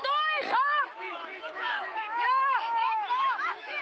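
Several high-pitched young voices shouting over one another in excited, wordless-sounding calls from the touchline of a youth rugby match, with a few low knocks in the first second.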